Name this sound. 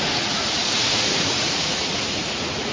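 ocean waves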